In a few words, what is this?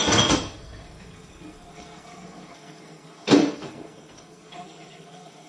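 cookware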